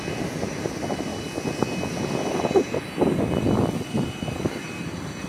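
Boeing 747 jet engines running on the ground: a dense rushing noise that swells unevenly, with gusty flutter, loudest around the middle.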